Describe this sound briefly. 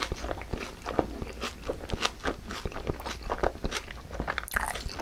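Close-miked chewing and crunching of Korean green onion chicken (pa-dak): crispy fried chicken and shredded raw green onion crunched between the teeth.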